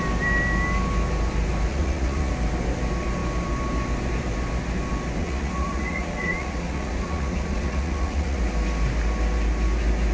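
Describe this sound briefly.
Machinery of a fortified (artificial) rice production line running steadily.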